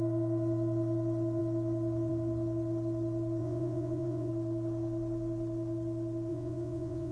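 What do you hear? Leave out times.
Antique singing bowl with a low fundamental near 116 Hz (B2) and several higher overtones, ringing out in one long tone that fades slowly, with a gentle wavering pulse.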